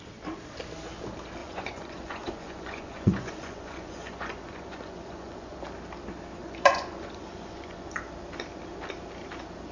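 A person chewing and biting a mouthful of giant fusilli pasta in a creamy sauce, with many small wet mouth clicks. A metal fork scrapes and clinks against the enamelled pan, and one sharp clink, the loudest sound, comes a little past halfway.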